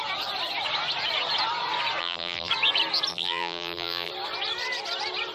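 Many caged songbirds singing at once in a bird singing competition, a dense chorus of overlapping chirps and whistled phrases.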